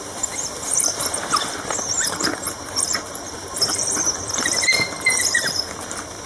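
A pack of African wild dogs making short, high-pitched twittering calls, with one longer held call about four and a half seconds in.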